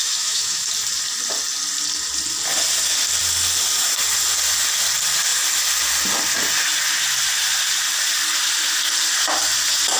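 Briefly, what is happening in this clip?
Hot oil sizzling in a nonstick wok as ginger garlic paste fries and is stirred with a metal spatula, with scattered scrapes and clicks of the spatula against the pan.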